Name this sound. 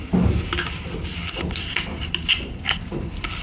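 ice dispenser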